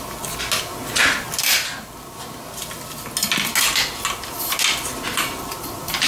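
Tripod legs of a light stand being pulled apart and unfolded by hand: irregular light clicks and clinks as the tubes and leg joints knock together, several in quick succession past the middle.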